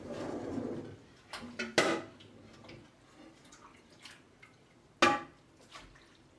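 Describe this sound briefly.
Metal ladle clinking and knocking against a white enamel pot as sheep's-milk whey and curd are ladled and poured off to be strained, with liquid splashing in between. About a dozen sharp knocks come at irregular intervals.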